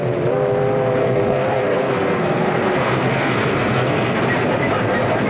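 Steam-hauled train running at speed: a dense, steady rush of wheel and car noise. A held chord of several tones sounds over it at first and fades out about two seconds in.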